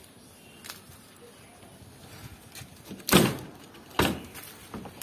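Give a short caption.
Footsteps crunching through dry leaves and grass.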